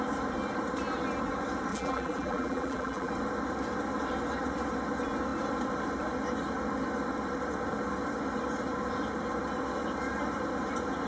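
Steady cabin noise of an Airbus A320 airliner in cruise flight: an even, unbroken rush of engine and airflow noise, strongest in the low and middle range.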